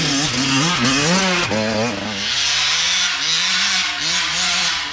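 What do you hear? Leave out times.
Youth dirt bike engines revving hard on a trail as riders come through one after another, the engine note climbing and dropping with each throttle change.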